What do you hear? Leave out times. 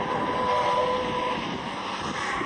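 MAN tractor unit drifting: its diesel engine running hard while the rear tyres squeal on the tarmac.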